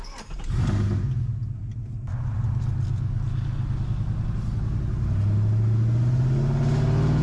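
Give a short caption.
Exhaust note of a 2014 GMC Sierra's 5.3 V8 through long-tube headers and a Borla ATAK exhaust, loud and steady.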